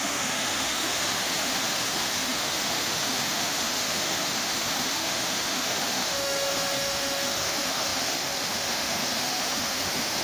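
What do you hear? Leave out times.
Mountain stream cascading over boulders in a small waterfall: a steady rush of falling and splashing water.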